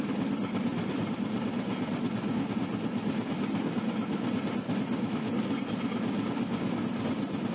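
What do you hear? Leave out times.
Railway motor trolley running along the track: a steady engine drone blended with the rumble of its wheels on the rails.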